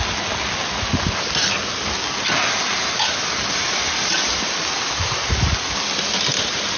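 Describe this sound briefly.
Teriyaki-marinated chicken thighs sizzling on the grate over hot charcoal, with scattered sharp clicks of metal tongs on the grill as pieces are turned.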